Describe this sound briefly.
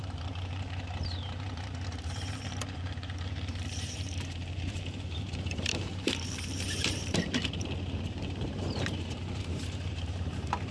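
A steady low hum on a bass boat, with a few sharp knocks and clicks from gear on the deck.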